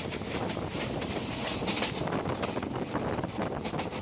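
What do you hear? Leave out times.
Express passenger train coach running at speed, wheels clattering and the carriage rattling, heard at an open window with wind on the microphone.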